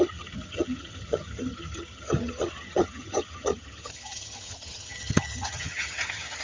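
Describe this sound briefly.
Small fish frying in oil in an aluminium wok: a steady sizzle, with the metal spatula scraping and clicking against the pan as the fish are stirred and lifted out.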